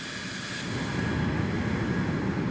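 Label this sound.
jet engine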